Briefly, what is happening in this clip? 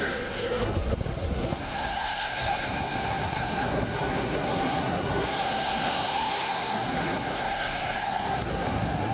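Electric motors and propellers of a camera-carrying RC drone whining in flight, with wind rushing over the camera.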